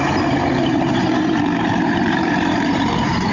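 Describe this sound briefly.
Engines of tracked armoured vehicles running loudly and steadily as a column of them drives past, with a low engine note that shifts a little in pitch.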